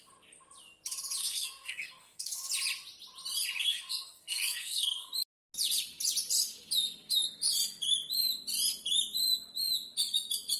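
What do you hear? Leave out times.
Oriental magpie-robin (kacer) singing in full, unbroken voice: a fast, dense run of varied high whistles and chirps with hardly a pause.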